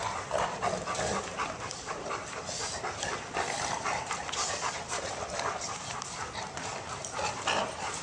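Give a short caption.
Several dogs play-fighting, with panting and dog vocalizations throughout, and many short clicks and scuffles from their rough play.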